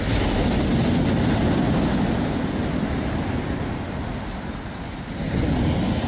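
Sea surf breaking and washing up a sand-and-pebble beach, swelling about half a second in and again about five and a half seconds in.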